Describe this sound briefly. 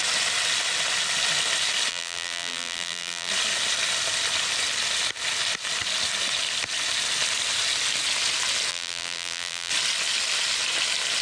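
Marinated rui (rohu) fish pieces frying in hot oil in a frying pan: a steady, loud sizzle throughout.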